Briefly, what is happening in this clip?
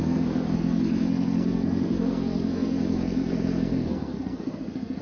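A jeep's engine running steadily with a regular throb.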